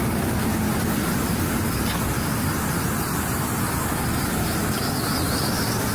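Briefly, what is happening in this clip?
Steady hum of distant road traffic, easing off slightly.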